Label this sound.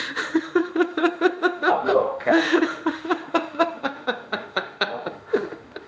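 laughter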